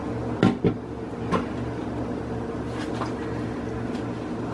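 Steady low hum of a kitchen appliance, with one sharp knock a little over half a second in, a smaller knock right after, and a few faint clicks of kitchenware being handled.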